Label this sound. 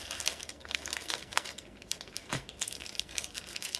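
snack wrapper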